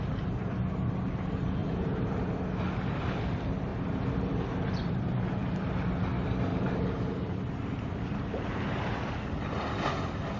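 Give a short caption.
Low, steady engine drone of a passing container ship, heard with wind noise on the microphone.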